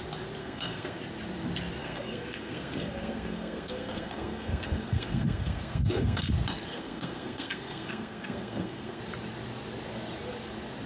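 Metal spoon clinking and scraping against a ceramic soup bowl, in irregular sharp clicks. About halfway through, a spoonful of milk soup is taken with louder eating sounds.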